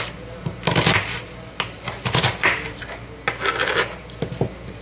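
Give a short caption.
A kitchen knife slicing and dicing a red onion on a cutting board.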